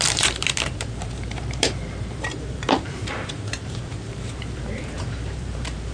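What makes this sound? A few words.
card pack wrapper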